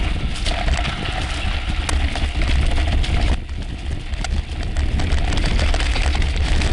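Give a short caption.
Wind buffeting the microphone over the rattle and tyre noise of a mountain bike riding a rough dirt trail, with a few sharp knocks from the bike over bumps.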